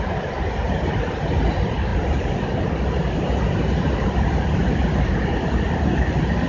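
Indian Railways passenger train of red-and-grey LHB coaches running past at speed, a steady rumble of wheels on the rails.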